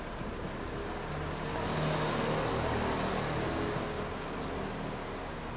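A motor vehicle passing on a nearby street: engine and tyre noise swells over a couple of seconds, peaks in the middle and fades, over a steady background of city traffic.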